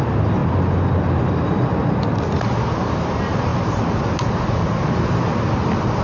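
Steady low rumble of distant road traffic, with two short, sharp clicks about two seconds apart.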